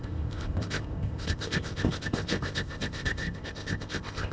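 Paint being scrubbed on a palette by hand: quick, rhythmic scratchy strokes, several a second, with a short break about a second in before they carry on steadily.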